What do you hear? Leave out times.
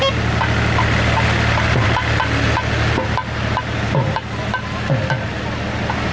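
Outdoor procession ambience: a steady low hum under a noisy wash of crowd and street sound.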